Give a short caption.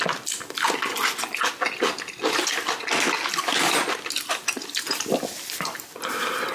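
Close-up wet eating sounds of spicy ramen noodles and kimchi: a fast, continuous run of small wet chewing clicks and smacks.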